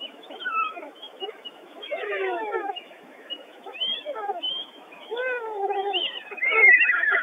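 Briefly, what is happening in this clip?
White stork nestlings giving mewing begging calls.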